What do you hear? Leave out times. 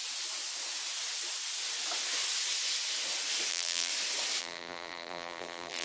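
JNR Class D51 steam locomotive D51 200 running light.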